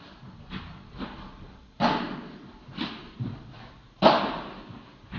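Padel rally: the ball knocked back and forth by solid padel rackets and bouncing, seven or so sharp knocks about half a second to a second apart, the loudest two about a third of the way in and near the end. Each knock echoes in the large indoor hall.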